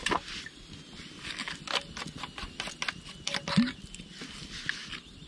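Wood campfire crackling, with irregular sharp pops and snaps, the loudest near the start and about five seconds in.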